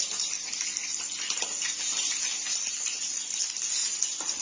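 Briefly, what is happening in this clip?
Batter-coated pumpkin flower pakoras shallow-frying in hot oil in a kadai: a steady, even sizzle.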